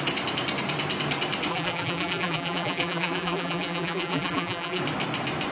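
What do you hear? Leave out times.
Small model Stirling engine running, its linkage and flywheel ticking rapidly and evenly; the ticks slowly spread out and grow fainter as the engine slows, its spirit burner taken away.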